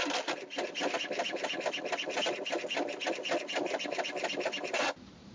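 HP Smart Tank 580 inkjet printer printing a page: a rapid, even run of clacks from the printhead carriage shuttling across and the paper feeding through, stopping suddenly about four and a half seconds in.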